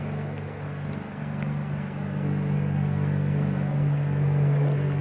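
Steady low drone of a vehicle engine running, a hum that grows a little louder toward the middle.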